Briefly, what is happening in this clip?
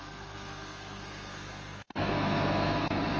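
Steady running of a Sinotruk Howo dust suppression truck's fog cannon machinery (the big fan throwing water mist, with its engine or generator), a constant mechanical hum with several steady tones.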